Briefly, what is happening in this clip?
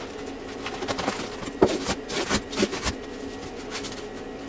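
Scattered light clicks and taps of hands handling small things, over a faint steady hum.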